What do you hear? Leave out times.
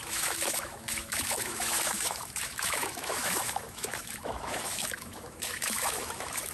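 Footsteps splashing through shallow river water.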